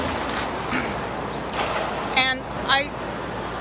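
Steady city street traffic noise, with a couple of brief voice sounds about two and a half and three seconds in.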